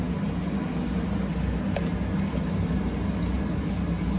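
Kitchen range hood (extractor fan) running with a steady low hum. A few faint clicks from a small knife slicing an onion held in the hand over a glass bowl.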